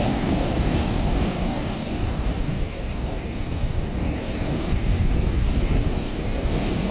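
Ocean surf breaking and washing up the sand in a steady rush, with wind buffeting the microphone.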